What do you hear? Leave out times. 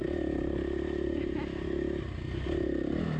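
KTM EXC four-stroke single-cylinder dirt bike engine running at trail speed.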